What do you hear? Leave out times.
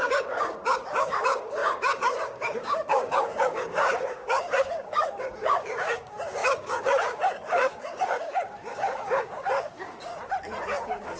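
Many dogs in shelter pens barking, yelping and howling together.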